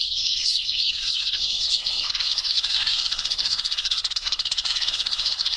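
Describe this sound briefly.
A flock of Eurasian tree sparrows chirping continuously, many high chirps overlapping into a dense chatter.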